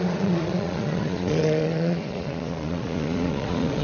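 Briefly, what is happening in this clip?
Ministock dirt-track race cars' four-cylinder engines running around the oval, the pitch rising and falling as cars pass and rev.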